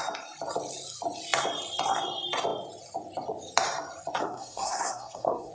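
Metal spatula scraping and clinking against a metal pan as thick fried onion-tomato masala is stirred, in irregular strokes about two a second.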